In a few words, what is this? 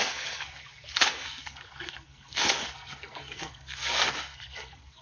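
bucket splash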